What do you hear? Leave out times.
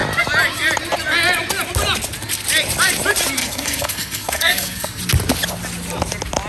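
Players' voices calling and shouting during a football game.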